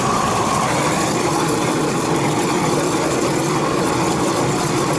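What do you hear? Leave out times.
Handheld flamethrower torch running with a loud, steady rush of flame as it sears butter-coated steaks on a grill grate.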